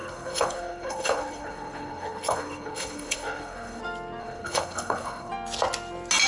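Chef's knife chopping a red bell pepper into large pieces on a plastic cutting board: separate sharp knocks of the blade on the board about once a second, then a quick flurry of strikes near the end.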